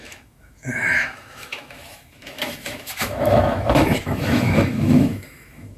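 Handling noise from a metal PC tower and its fitted radiator: rustling, scraping and light knocks as hands grip and move the case. There is a short burst about half a second in, and a longer, louder stretch in the second half.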